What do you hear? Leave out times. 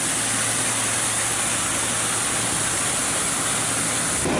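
A truck engine runs with a steady hum as a worker hoses the road.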